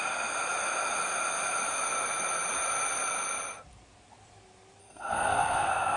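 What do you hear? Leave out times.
Ujjayi breathing.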